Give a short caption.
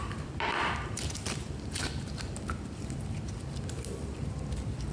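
Thick green slime being squeezed and scooped by hand out of a small plastic jar.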